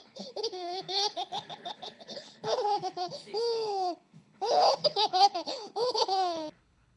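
A baby laughing hard in rapid, high-pitched bursts, with a short pause about four seconds in. The laughter stops suddenly about six and a half seconds in.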